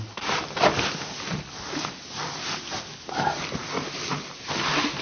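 Dry straw rustling and crackling as it is poured from a sack and pressed by hand into tyre nests, in a string of irregular scrapes and crunches.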